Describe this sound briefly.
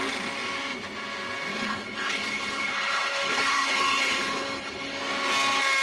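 Mini CNC engraving machine cutting wood with a V-bit: the spindle runs steadily under the noise of the cut.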